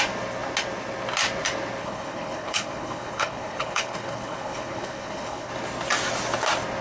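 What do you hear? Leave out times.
Irregular sharp clicks and taps of EPROM chips being picked up and set down on the bench and into a grey plastic tray, about a dozen in all.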